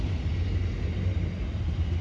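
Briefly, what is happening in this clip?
Container freight train wagons rolling past: a steady, loud rumble of steel wheels on the rail, with a faint high wheel squeal running through it.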